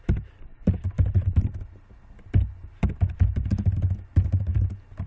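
Typing on a computer keyboard: a quick, irregular run of keystrokes, with a short lull about one and a half seconds in before the typing picks up again.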